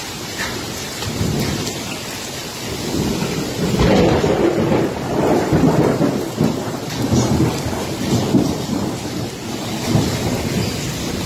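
Heavy rain pouring down in a thunderstorm, with a rumble of thunder swelling about three and a half seconds in and lasting about five seconds before easing.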